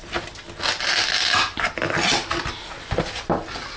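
Cardboard gift box being opened by hand: irregular rustling and scraping of the lid and flaps, with two short knocks near the end.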